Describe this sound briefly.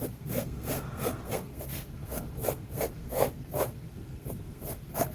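Pencil sketching on watercolour paper.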